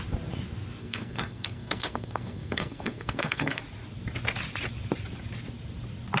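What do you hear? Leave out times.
Handling noise.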